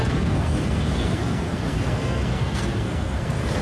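Steady rumble of city street traffic, passing vehicles blending into a continuous low roar.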